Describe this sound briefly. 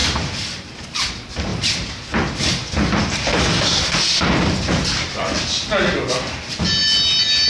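Sparring punches from boxing gloves landing in irregular flurries of sharp thuds on gloves and headgear, mixed with shuffling footwork on the ring canvas.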